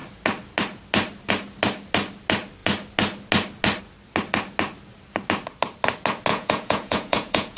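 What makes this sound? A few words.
door lock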